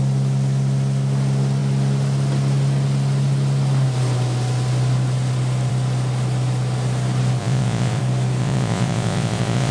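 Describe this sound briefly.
Motorboat engine running steadily.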